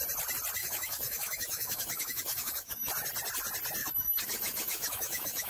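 Eight-spindle rotary CNC router roughing: the spindles cut the turning workpieces with a harsh, rasping noise that flutters rapidly, over a thin high whine. It drops out briefly about two and a half seconds in.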